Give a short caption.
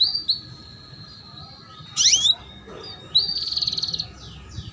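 Female domestic canary calling 'cuit cuit', the calls of a hen in breeding condition.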